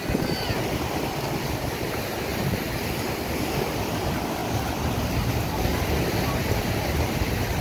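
Beach ambience: a steady wash of small surf and wind, with wind on the microphone, and faint voices of people nearby.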